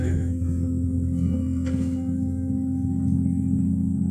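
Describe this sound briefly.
Class 197 diesel multiple unit's engine droning steadily under power, heard from on board the moving train, with a couple of faint clicks.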